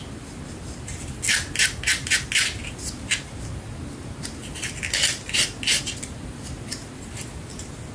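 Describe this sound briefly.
Plastic model-kit parts being rubbed down by hand in four short bursts of quick, faint, scratchy strokes. The strokes are abrading small high spots so the wings fit flush.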